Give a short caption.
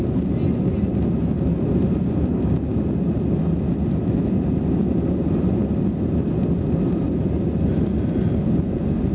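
Steady low rumble of an Airbus A320's jet engines heard from inside the cabin at a window seat, with the plane on the ground.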